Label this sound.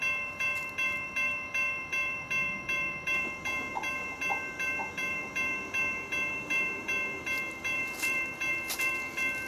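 crossing bell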